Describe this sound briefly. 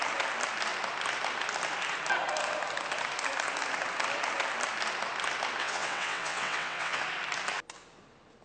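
Sports hall ambience.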